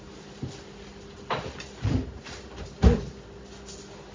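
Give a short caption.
Short knocks and clatter of things being handled and set down on a table.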